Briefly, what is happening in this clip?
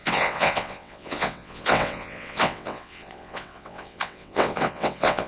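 Sheet-metal lid of a satellite set-top box receiver being fitted back onto its chassis by hand: a run of irregular clicks and knocks as the cover is worked into place.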